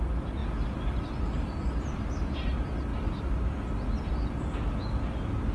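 Small birds chirping in short, quick notes over a steady low rumble.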